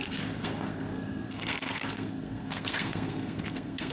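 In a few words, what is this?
parchment paper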